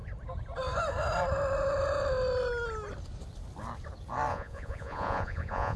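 A rooster crows once, a long call of about two seconds that sinks slightly in pitch at its end. Softer, shorter calls from a flock of geese follow in the second half.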